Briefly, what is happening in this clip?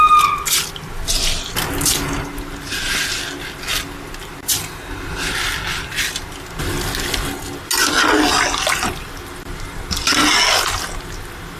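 Liquid bubbling and splashing in a metal cooking pot, with scattered clinks and scrapes of utensils against the pot.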